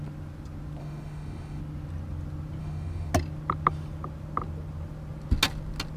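A few sharp clicks and knocks from fishing tackle being handled in the boat, bunched in the middle with some brief small ticks among them, over a steady low hum.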